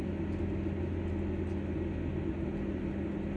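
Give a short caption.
Inside a diesel multiple unit passenger train running at speed: a steady engine drone with a low hum, and the rumble of wheels on the rails.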